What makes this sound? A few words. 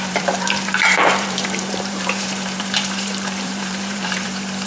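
spoon and bowl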